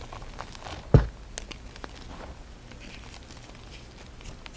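Hands crushing and crumbling BSN gym chalk coated with soap, paint and cornstarch paste: soft, scattered crunches of powder and clumps, with one louder thump about a second in.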